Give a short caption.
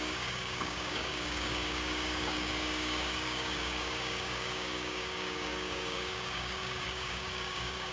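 Kubota KX080-4 excavator's diesel engine running while its hydraulics work a timber grab.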